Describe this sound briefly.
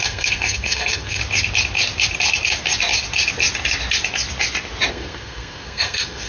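Small flange-head screw being driven into a plastic toy shell with a precision screwdriver.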